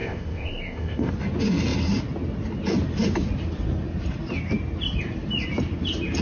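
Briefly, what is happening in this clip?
Small birds chirping again and again in short calls, over a steady low background hum. A few light knocks and handling noises come from the rigging being worked by hand.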